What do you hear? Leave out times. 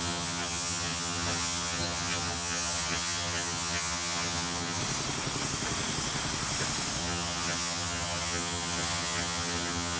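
Steam traction engines working under a heavy haul, with a steady hiss of steam.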